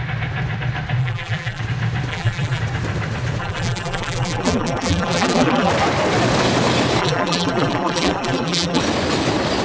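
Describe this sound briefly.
Steam locomotive starting a train: a run of regular exhaust chuffs.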